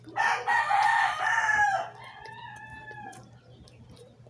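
A rooster crows about half a second in, one long call lasting nearly two seconds, followed by a fainter call just after.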